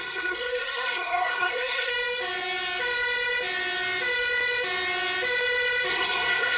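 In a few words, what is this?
siren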